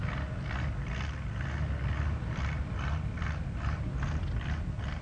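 Antique tractor engine running under full load while pulling a weight sled: a steady low rumble with an even, rhythmic clatter about three times a second.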